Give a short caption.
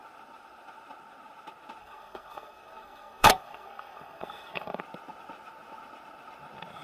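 Steady running noise of a moving railway carriage.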